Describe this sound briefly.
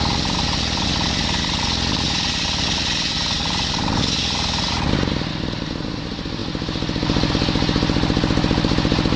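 Coconut wood being ripped on a table saw driven by a belt from a stationary engine. The blade whines high as it cuts a coconut plank.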